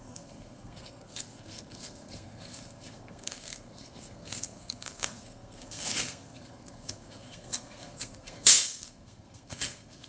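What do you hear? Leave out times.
Green figs (unripe bananas) being peeled by hand with a small knife: scattered short scrapes of the blade and tearing of the tough peel.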